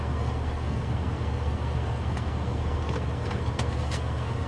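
Steady low rumble of a semi truck's diesel engine idling, heard inside the cab, with a few faint clicks over it.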